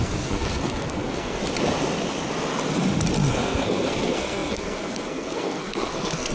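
Sea surf washing against a jetty, a steady rushing noise, with a few faint ticks scattered through it.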